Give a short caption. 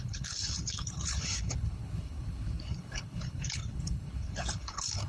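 Close-up chewing of crispy KFC fried chicken: soft, crackly crunches with a few sharper mouth clicks.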